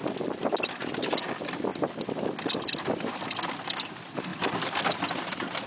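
A pony pulling a cidomo horse cart along a dirt road: hooves clip-clopping under the cart's steady rattle, with light jingling from the harness.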